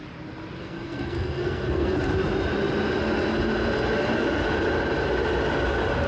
Soundscapes > Urban
Tram passing Recording 31
Train, Rail